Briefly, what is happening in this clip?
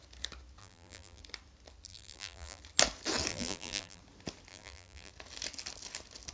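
Plastic shrink-wrap film being slit with a folding knife and peeled off a mediabook case.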